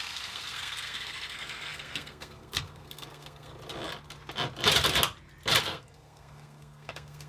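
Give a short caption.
Handheld electric power tool cutting an opening in a plywood bench-seat front panel.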